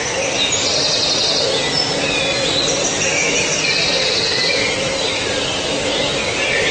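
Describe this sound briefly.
Nature ambience: many birds calling and chirping over a steady background hiss.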